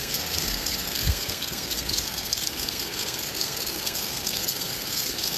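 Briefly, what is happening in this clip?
Heavy rain falling steadily, an even hiss that holds without letting up.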